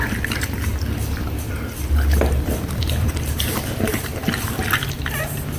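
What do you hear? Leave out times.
German shepherd–boxer mix mother dog licking and mouthing her newborn puppy: wet, irregular clicking and smacking sounds.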